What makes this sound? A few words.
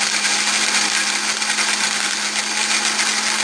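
blender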